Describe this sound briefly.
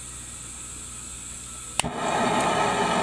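Lampworking gas burner being lit.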